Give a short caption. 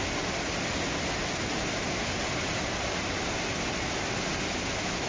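Ézaro waterfall on the Xallas river: water falling down a tall rock face into a pool, a steady, even rush.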